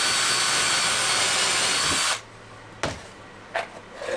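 Makita 18-volt cordless drill driving a screw into an OSB panel, one steady run that stops about two seconds in. After it come a few light clicks and taps as screws are picked from a box.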